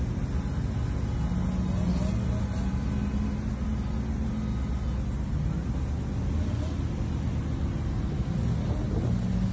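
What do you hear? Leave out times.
Convoy of sports cars and supercars crawling past with their engines running in a steady deep rumble, with a few brief revs.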